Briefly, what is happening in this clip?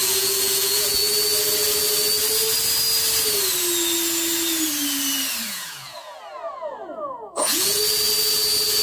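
Twin 64 mm electric ducted fans on a 6S LiPo running at about 60% throttle, a steady high whine.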